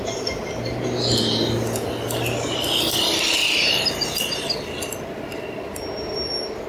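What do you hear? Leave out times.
Street ambience heard from a moving e-bike.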